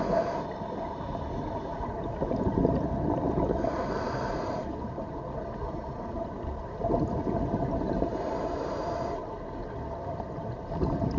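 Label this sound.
scuba regulator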